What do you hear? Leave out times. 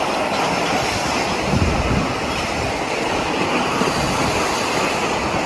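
Long rake of empty sugarcane bins rolling past on a narrow-gauge cane railway: a steady rumble of steel wheels on rail.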